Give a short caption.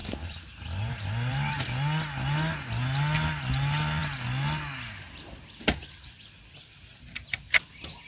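Freshly cut green wooden poles clack and knock now and then as they are picked up and laid on a pile, with a few bird chirps. The loudest sound is a pitched, wavering call that rises and falls in repeated swells.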